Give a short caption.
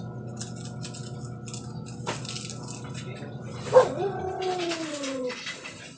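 A dog howling: a long, steady, low howl.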